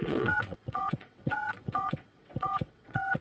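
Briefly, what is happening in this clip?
Touch-tone telephone keypad being dialed: a couple of single key beeps.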